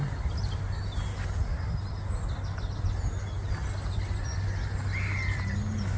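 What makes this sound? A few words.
bittern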